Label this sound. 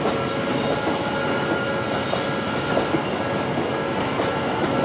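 train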